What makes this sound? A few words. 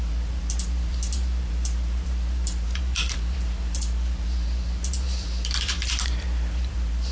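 computer keyboard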